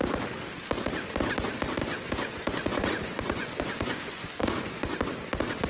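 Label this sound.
firework cake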